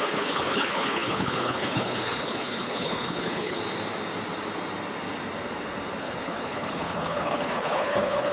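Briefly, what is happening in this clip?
London Northwestern Railway Class 350 Desiro electric multiple unit running along the platform, its electric traction motors whining with tones that shift pitch in steps.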